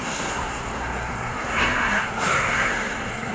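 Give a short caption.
About five short, noisy puffs close to the microphone, like breaths, over a faint steady hum.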